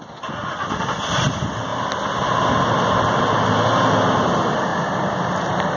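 A car engine running in the street, a steady idling rumble that swells a little around the middle.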